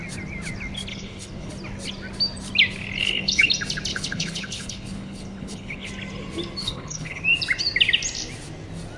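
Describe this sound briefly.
Songbirds chirping and trilling in short bursts.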